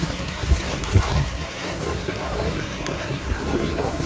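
Light rain falling steadily, with soft footsteps on wet outdoor paving.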